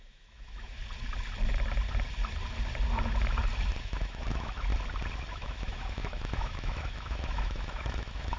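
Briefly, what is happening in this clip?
Rushing mountain-stream water running steadily over rocks.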